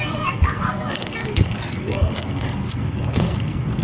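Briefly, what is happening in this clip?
Children's voices calling and playing in the background, with scattered light knocks.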